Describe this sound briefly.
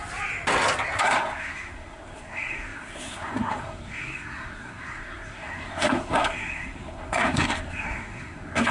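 Sharp knocks and clatters, one at a time and in quick pairs, of a sheet-metal badi-making box being set down on and moved over metal drying trays, with crows cawing again and again throughout.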